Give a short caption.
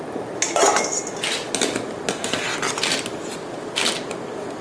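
Wire-mesh strainer clinking and scraping against a stainless steel stockpot as pork bones are scooped out of the broth.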